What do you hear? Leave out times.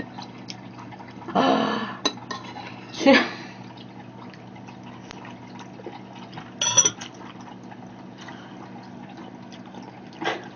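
A few short eating sounds over a low steady hum: a metal spoon against a ceramic bowl and sipping of soup broth.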